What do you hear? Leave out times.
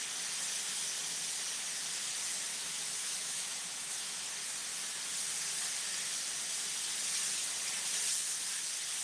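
Oil-fired Victorian Railways J class 2-8-0 steam locomotive hissing steadily as it vents steam at its front end.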